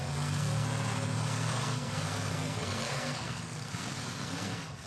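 Demolition derby cars' engines running loud and revving hard, a continuous drone that wavers as the cars push against one another.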